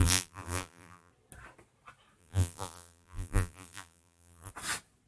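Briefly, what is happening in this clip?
Two Bearded Collies play-fighting: a string of short, sharp huffs and scuffling noises, about a dozen, irregularly spaced.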